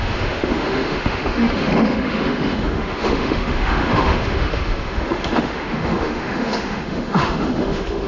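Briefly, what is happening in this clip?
Mountain bike riding down a dirt trail: steady wind rush on the action camera's microphone and tyre rumble, with scattered knocks and rattles from the bike over the rough ground.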